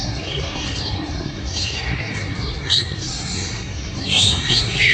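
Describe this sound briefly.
Breaded chicken cheese balls deep-frying in hot oil.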